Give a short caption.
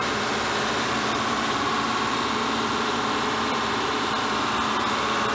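Detroit Diesel 8V92TI two-stroke turbocharged V8 marine diesel idling, loud and steady, close up in the engine room. The owner reports no abnormal noises.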